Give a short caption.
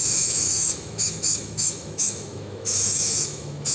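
Graffiti letters being laid down in quick strokes.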